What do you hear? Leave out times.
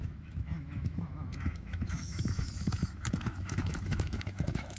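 Horse's hooves drumming on soft ploughed earth at a gallop, the beats growing louder and closer as it comes toward the listener.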